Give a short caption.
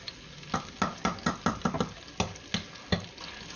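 Eggplant omelette (tortang talong) frying in oil in a pan: a steady sizzle.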